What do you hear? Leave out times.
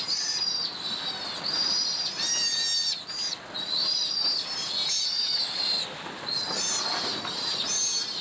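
Sea otter pups squealing, a run of high-pitched calls one after another with hardly a pause, over steady background noise.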